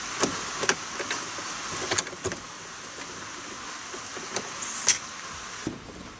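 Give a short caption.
Irregular clicks, knocks and light rattles of plastic-coated steel pipes and their joint fittings being handled and fitted up to a car's ceiling grab handles.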